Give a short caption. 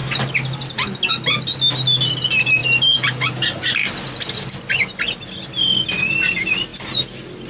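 Hill blue flycatcher singing: a steady run of quick, high whistled phrases and chirps.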